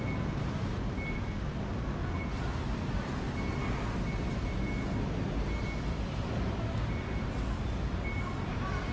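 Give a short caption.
Busy city street ambience: a steady rumble of road traffic with passers-by talking, and a faint short high beep recurring irregularly.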